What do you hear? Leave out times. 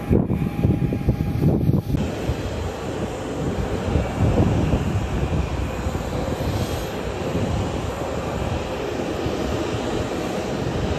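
Wind buffeting the microphone.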